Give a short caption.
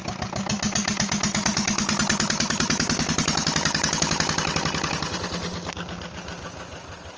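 Petter single-cylinder diesel engine running with a rapid, even chugging of its firing strokes, just after its nozzle plate was fitted.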